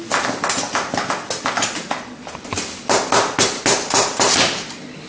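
Metal springform cake tin knocking and scraping on a stone worktop as it is handled and unclipped: a run of irregular clicks and knocks, sharpest and loudest between about three and four and a half seconds in.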